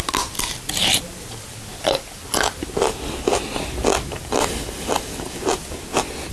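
Raw aloe vera leaf being bitten and chewed: an irregular series of sharp, crisp crunches.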